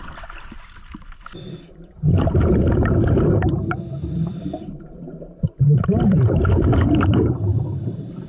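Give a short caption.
Scuba regulator breathing heard through an underwater camera: a hissing inhale.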